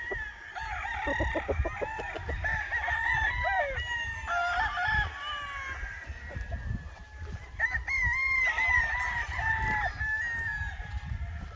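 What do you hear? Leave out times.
Several gamecocks crowing one after another and over each other, with clucking between the crows.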